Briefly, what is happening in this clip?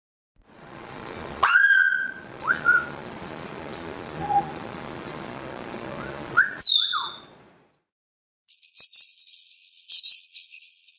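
Bird calls: a few loud, sharp whistled screeches that swoop up and down over a steady background hiss. After a short pause comes a rapid, high-pitched crackling chatter.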